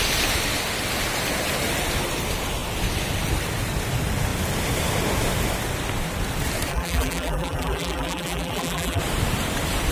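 Sea waves breaking and washing over rocks along the shore, a steady surf noise, with wind rumbling on the microphone, most strongly near the end.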